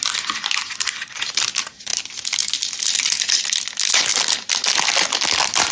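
Foil wrapper of an Upper Deck hockey card pack crinkling and being torn open by hand. The crackle is loudest in the second half.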